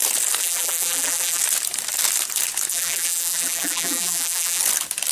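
Clear plastic packaging crinkling as hands handle a bag of diamond-painting drill packets: a dense run of small crackles that dies away just before the end.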